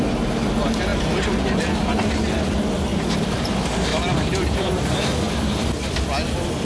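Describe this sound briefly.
Engine of an open-sided ranch vehicle running as it drives along.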